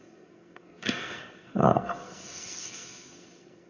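A person's breath noises close to the microphone: a sharp noisy breath about a second in, a short throaty sound just before two seconds, then a long hissing breath that fades out.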